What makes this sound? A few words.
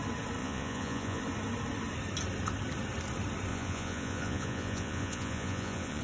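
kitchen tap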